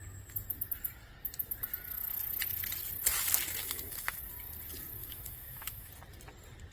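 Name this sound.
footsteps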